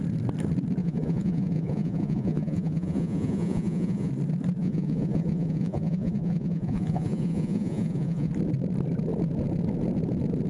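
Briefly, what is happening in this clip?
Steady low underwater rumble picked up through a dive camera's waterproof housing.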